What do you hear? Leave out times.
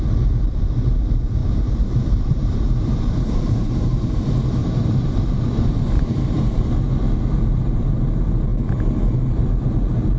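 Steady in-flight cockpit noise of a MiG-29 fighter, a loud rumble from its twin jet engines and airflow.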